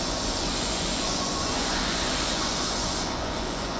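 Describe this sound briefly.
Electric commuter train moving along the station platform, a steady rolling noise of wheels on rail.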